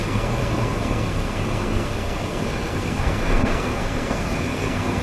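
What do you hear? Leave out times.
Personal watercraft engine driving a Flyboard through its hose.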